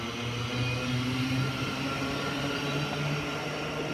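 Siemens Class 700 electric multiple unit accelerating away, its traction equipment giving a humming whine that steps up in pitch.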